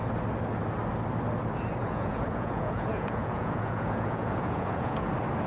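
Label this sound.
traffic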